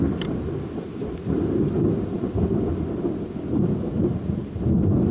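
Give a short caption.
Thunder.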